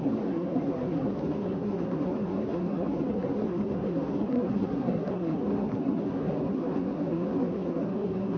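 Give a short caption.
Steady jet-engine and rolling noise of an Airbus A320 heard from inside the passenger cabin as the aircraft moves along the runway, an even, loud rush with no clear rise or fall.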